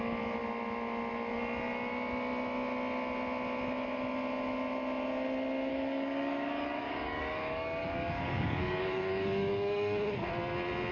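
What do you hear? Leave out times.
Onboard sound of a sportbike's engine at speed on a race track. The revs climb steadily.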